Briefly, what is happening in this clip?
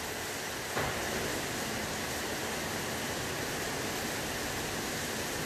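WashTec SoftCare2 Pro rollover car wash at work, its spinning cloth brushes and water spray making a steady rushing wash noise against the car.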